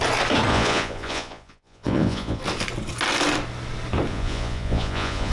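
A bunch of keys jingling, then clattering briefly onto a countertop about three seconds in. The first jangle cuts off suddenly to silence before the second.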